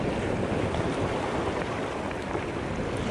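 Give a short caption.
Ocean surf washing in and out at the waterline, with wind buffeting the microphone.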